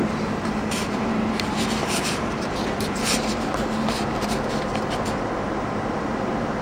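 Steady hum and air noise of a broadcast control room full of running equipment, with a run of soft, scratchy rustles between about a half and five seconds in.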